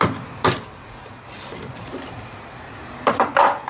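Sharp clicks and clinks of hand work in a car's engine bay, a screwdriver and small plastic and metal parts being handled at the coolant sensor and hoses. They come in two pairs, one within the first second and one just past three seconds in.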